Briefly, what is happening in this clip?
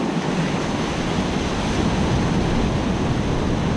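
Surf washing and breaking on a sandy beach, a steady rush of water that swells and eases, with some wind buffeting the microphone.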